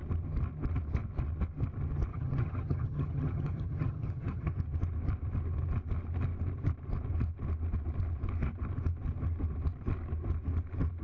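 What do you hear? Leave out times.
Motorboat running at speed over open water: a steady low engine drone with frequent short knocks on top.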